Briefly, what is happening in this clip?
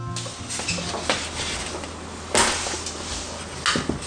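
Scissors cutting a circle out of a sheet of paper: spells of snipping and paper rustling, with a few sharp clicks between.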